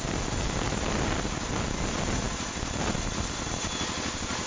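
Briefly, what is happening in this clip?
Band sawmill running, its blade ripping a dry teak offcut into boards over the steady machine hum.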